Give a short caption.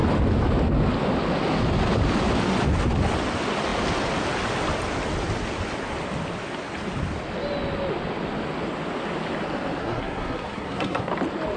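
Rushing water of a small river riffle as a kayak runs down a shallow chute.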